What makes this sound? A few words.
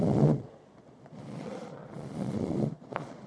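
carpet squares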